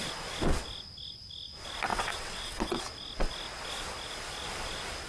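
Crickets chirping in a quick, even pulsing rhythm, with a soft thump about a second in and a few light clicks after it.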